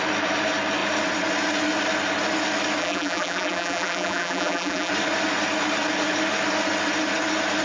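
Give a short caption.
Small bench metal lathe running at 440 RPM with a steady gear whine as a TCMT carbide insert turns a mild steel bar at medium feed.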